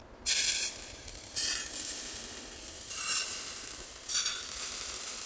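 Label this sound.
molten metal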